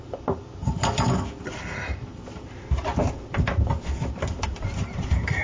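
Metal sink drain parts and tools being handled while the old strainer basket is worked loose: scattered clinks and knocks with a few short scrapes.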